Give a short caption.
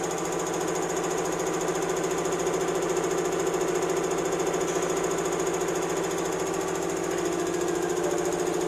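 Belt-driven high-pressure piston air compressor running steadily, its electric motor driving the air-cooled pump through belts with a constant mechanical drone.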